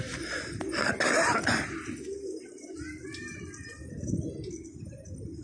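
Domestic pigeons cooing, with a loud burst of wing flapping about half a second in as birds land on the perch. A few short, high rising chirps follow a little later.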